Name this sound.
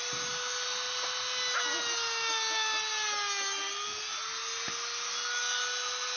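rotary tool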